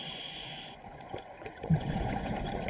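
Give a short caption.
Scuba diver's breathing through a regulator, heard underwater.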